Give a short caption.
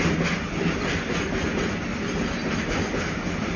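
BCNHL covered freight wagons rolling past close by: a loud, steady rumble of steel wheels on the rails with a continuous clatter over the rail joints.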